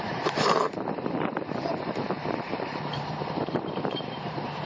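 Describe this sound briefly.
Pulling unit's engine running steadily with a low hum, and a couple of sharp clanks as the crew handles tubing.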